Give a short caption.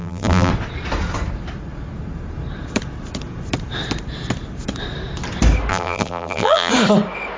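Hurried knocks and thuds of a door being reached and opened.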